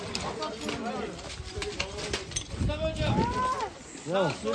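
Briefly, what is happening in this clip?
Several rescue workers' voices calling out and talking over one another, with scattered knocks and rustling from handling.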